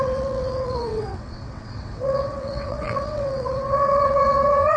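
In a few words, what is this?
dog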